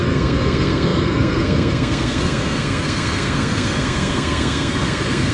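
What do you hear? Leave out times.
A cobbler's finishing machine runs steadily while the edge of a rubber boot sole and heel is sanded on its spinning sanding drum.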